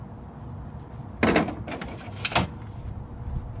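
Two short scraping rattles about a second apart as an expansion card is pulled out of its slot in a metal computer case.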